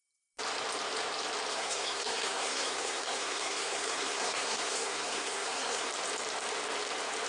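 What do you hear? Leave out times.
Breaded chicken pieces frying in hot oil in a pan: a steady sizzle with frequent small crackles and pops.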